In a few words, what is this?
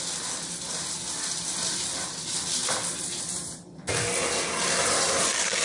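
hand mixer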